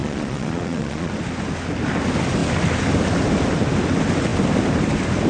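Ocean waves and surf, a steady rushing wash of water that swells louder about one and a half seconds in.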